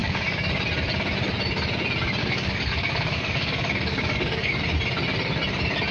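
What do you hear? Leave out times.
Small motorized bangka's engine running steadily with a rapid knocking beat, holding the same speed throughout.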